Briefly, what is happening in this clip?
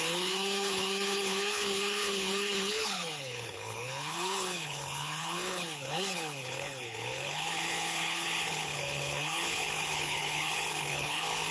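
Husqvarna two-stroke chainsaw cutting into a wooden log.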